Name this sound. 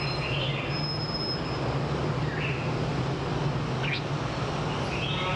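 bulbul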